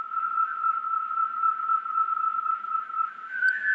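Flexible plastic wash-basin drain pipe whirled overhead, whistling a steady pure tone. About three and a half seconds in, the tone jumps to a higher note as the pipe is spun with more intensity.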